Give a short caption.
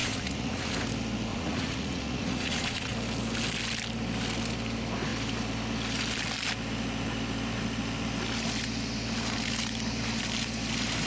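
Water and air spurting and splashing out of a borehole in irregular surges during airlift cleaning, the first flushing of the well before a pump is fitted, over a steady engine drone from the running machinery.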